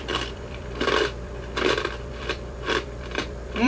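Mouth-closed chewing of a hard soy-sauce rice cracker (twice-dipped senbei), crunching in irregular bites about every half second. Near the end comes a short hummed 'mm' that wavers in pitch.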